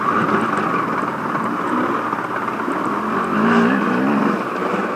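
Dirt bike engine running under throttle as the bike splashes through standing water on a trail, with the revs rising and falling about two thirds of the way through.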